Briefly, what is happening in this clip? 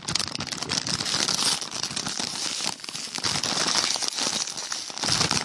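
Crinkling and crackling of a potato chip bag being handled and pulled open.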